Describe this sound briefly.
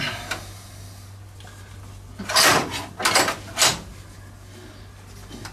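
Metal hand tools knocking and clinking.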